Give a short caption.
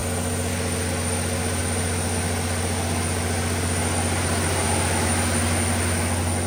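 Generac SD0600 diesel generator set's Daewoo P222LE V12 diesel engine running steadily, a constant deep drone with no change in speed.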